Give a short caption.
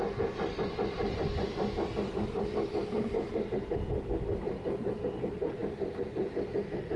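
Narrow-gauge steam locomotive hauling a train away.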